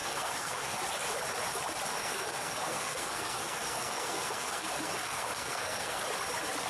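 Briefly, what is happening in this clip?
Shallow forest stream running over its bed: a steady, even rush of water, with a thin steady high tone behind it.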